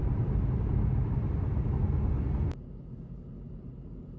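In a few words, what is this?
car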